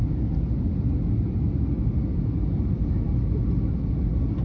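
Steady, deep cabin noise of an Airbus A321 airliner in flight on descent: engine and airflow noise heard from a window seat inside the cabin.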